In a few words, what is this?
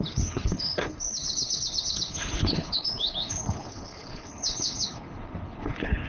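songbird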